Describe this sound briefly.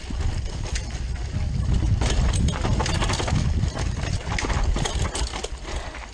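Rockrider mountain bike riding fast down a dirt forest trail: wind buffeting the camera microphone in a heavy low rumble, over many quick clicks and rattles from the chain, frame and tyres hitting roots and bumps.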